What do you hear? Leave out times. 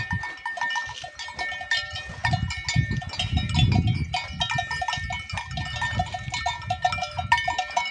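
Cowbells on grazing Simmental cows clanking and ringing in quick, irregular strokes as the cows feed.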